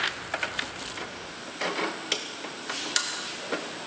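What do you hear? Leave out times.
Irregular clicks and light metallic knocks as parts and tools are handled against a steel motorcycle frame during assembly.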